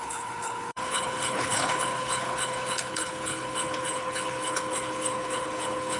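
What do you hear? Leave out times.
A workshop machine running with a steady whine.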